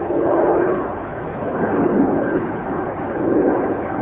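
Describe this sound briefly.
Airbus A220-300's Pratt & Whitney PW1500G geared turbofans at takeoff thrust during the takeoff roll.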